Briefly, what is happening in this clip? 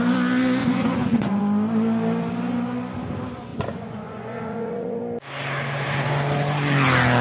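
Rally cars driving hard past on a tarmac stage, one after another in four passes with abrupt cuts between them. The engines rev high, their pitch dropping and climbing again several times as they change gear.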